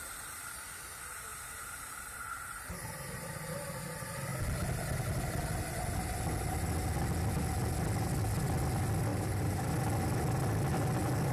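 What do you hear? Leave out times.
Small demonstration ramjet engine running on a test stand: a loud, steady roar.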